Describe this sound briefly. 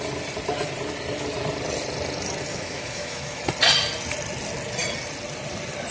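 Electric hydraulic power pack running with a steady hum as its motor and pump feed oil to a set of hydraulic jacks.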